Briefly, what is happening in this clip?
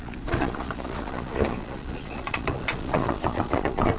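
Scraping and clicking as a corrugated metal downspout elbow is worked down into the fitting on a plastic rain barrel's lid.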